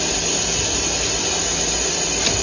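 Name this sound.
background noise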